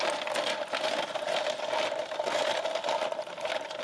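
Snail shells being washed by hand in water in a metal basin: a dense, rapid clattering of shells against each other and the bowl, with water sloshing and a steady ringing note underneath.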